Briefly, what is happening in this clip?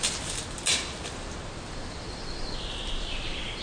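A few sharp clicks and snaps from hands working at branches overhead.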